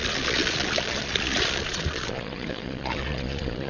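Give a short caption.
Steady background noise of a fishing boat on the water, a rushing, trickling wash with no clear strokes.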